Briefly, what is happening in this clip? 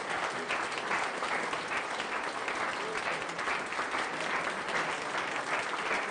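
Audience applauding in a concert hall right after a violin and piano performance ends.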